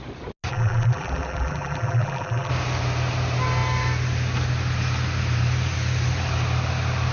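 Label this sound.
machine engine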